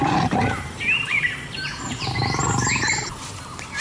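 A leopard giving two low, rough calls, a short one just after the start and a longer one around the middle, while birds chirp and whistle.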